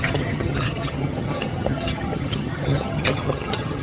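Scattered soft clicks and smacks of eating by hand: fingers picking meat from a cooked crab shell and mouth chewing, with one sharper click about three seconds in.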